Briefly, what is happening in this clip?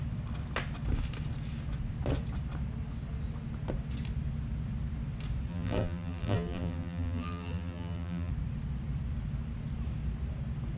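Steady low background hum with a few sharp, small clicks of metal tools touching the drone's board and parts during soldering, four in all, spread through the first two-thirds.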